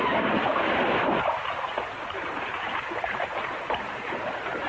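Water mill running: water splashing and rushing at the wheel, with a steady clatter of its gearing. The sound thins and softens about one and a half seconds in.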